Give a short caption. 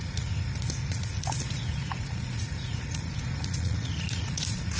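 Great Pyrenees–German Shepherd mix chewing a cedar stick: irregular cracks and crunches of splintering wood as the dog gnaws, over a steady low rumble.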